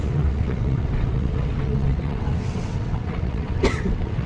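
Airport moving walkway running with a steady low rumble underfoot. A sharp click sounds a little under four seconds in.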